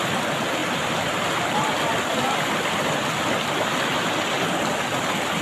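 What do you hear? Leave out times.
Fast mountain river rushing over rocks in white-water rapids, a steady even rush of water.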